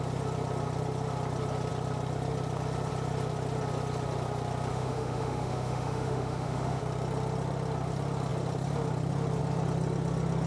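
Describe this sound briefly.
Allis-Chalmers B tractor's four-cylinder engine running steadily as the tractor drives along a dirt track.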